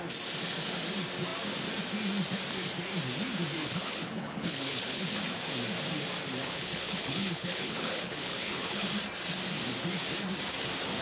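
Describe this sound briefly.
Compressed-air paint spray gun with a siphon cup, hissing steadily as it sprays paint.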